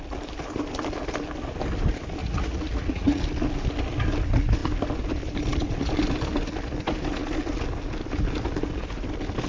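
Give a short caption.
Mountain bike riding down a rocky dirt singletrack: tyres rolling and crunching over stones and the bike rattling over the bumps.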